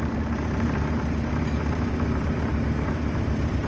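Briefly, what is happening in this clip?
Excursion boat's engine running with a steady low drone, heard from on board.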